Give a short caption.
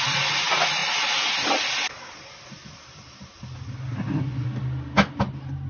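Pressure cooker letting off steam.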